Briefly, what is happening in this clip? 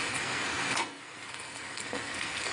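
A steel spatula scrapes and clicks against a hot iron tawa while pressing down a cooking roti, over a steady low sizzle.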